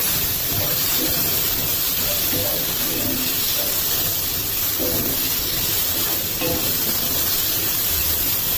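Onions and chopped tomato sizzling in hot oil in a cast-iron skillet, stirred with a wooden spatula. The sizzle runs steadily, with a dip near the end.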